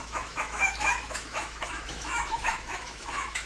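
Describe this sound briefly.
A litter of puppies eating from bowls: a dense run of quick wet lapping and smacking clicks mixed with small high squeaks and grunts.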